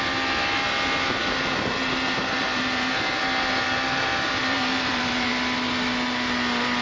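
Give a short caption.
BMW K1200S's inline-four engine running hard under way, heard from on board with a rush of wind noise.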